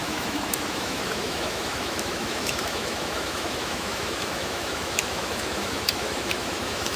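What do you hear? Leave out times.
A person eating by hand.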